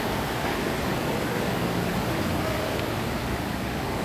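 Steady rushing background noise of an aquarium hall, with no distinct sounds standing out.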